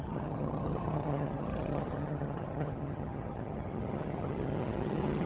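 Yamaha Sniper 155 motorcycle's single-cylinder engine running at low speed under a steady low rumble of wind on the microphone, getting louder about four and a half seconds in.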